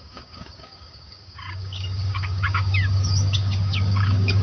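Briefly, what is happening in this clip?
A forest insect buzzes at one steady high pitch.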